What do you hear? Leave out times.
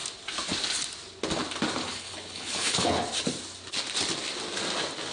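Cardboard shipping box being opened and a plastic-wrapped golf bag drawn out of it: rustling, scraping and crinkling packaging, with several sharp knocks of the box.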